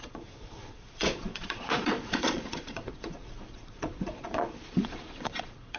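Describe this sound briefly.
Scattered metal clicks, clunks and knocks of hand tools and the front disc brake caliper being worked loose and handled on a Yamaha Cygnus X 125 scooter's front fork.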